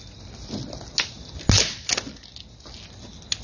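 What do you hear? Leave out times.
Dry material being handled and broken: scattered crackles and cracks.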